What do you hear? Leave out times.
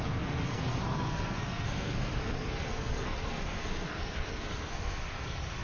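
Heavy rain pouring down steadily, a dense even hiss with a low rumble beneath it.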